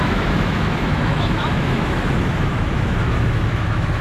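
Steady low rumble of a passenger jeepney's engine mixed with street traffic.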